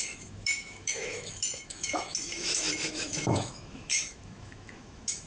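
A fork clinking and scraping against a ceramic plate in several short, sharp taps, with a heavier knock about three seconds in as a mug is set down on the table.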